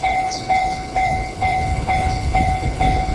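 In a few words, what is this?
crossing bell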